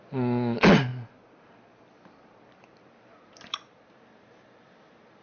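A man's short closed-mouth hum, like a hesitant "mm", ending in a sharp mouth smack, then a quiet room with a single brief click a few seconds later.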